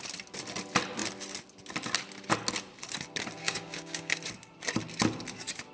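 Kitchen knife chopping a bar of dark chocolate, a quick irregular run of sharp cracks and clicks as the blade snaps through the chocolate and knocks the surface beneath.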